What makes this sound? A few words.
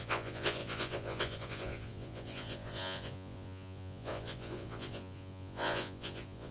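laptop keyboard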